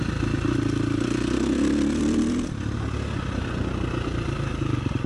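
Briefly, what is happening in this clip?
KTM 350 SX-F's single-cylinder four-stroke engine revving up and dropping back again and again as the motocross bike is ridden hard around a dirt track.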